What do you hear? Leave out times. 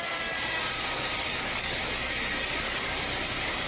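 Homemade band sawmill running with its blade cutting lengthwise through a teak log: a steady, loud machine din.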